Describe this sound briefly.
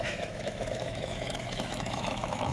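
Bottle-refill water dispenser pouring a chilled stream of water into a stainless steel bottle, with the steady rush of the stream.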